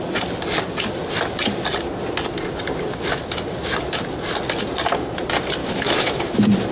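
Playing cards being shuffled and handled by hand: a quick, irregular run of crisp card snaps and clicks. There is a single dull thump near the end.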